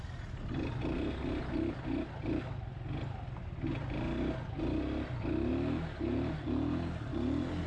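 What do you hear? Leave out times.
Quad bike (ATV) engines revving up and down while riding, the pitch rising and falling again and again.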